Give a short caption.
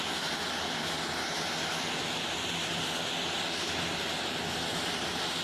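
Twin Garrett TPE331 turboprops of a Beech B100 King Air, both running steadily at ground idle with a high turbine whine over the propeller drone.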